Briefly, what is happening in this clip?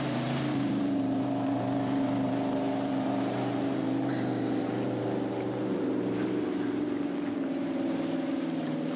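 Jet boat engine running at planing speed as the boat passes, its pitch sinking slightly as it moves away.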